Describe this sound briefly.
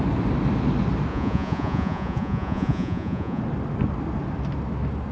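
A train running away into the distance, its steady low rumble and hum slowly fading.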